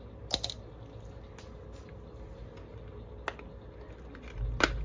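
Small metal and rubber pump parts being handled and set down on a workbench: a few scattered sharp clicks, then near the end a duller knock followed by two sharp clicks, over a faint steady hum.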